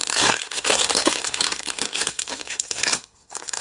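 A hockey card pack's wrapper crinkling and tearing as it is opened by hand, in a dense run of irregular crackles with a brief pause near the end.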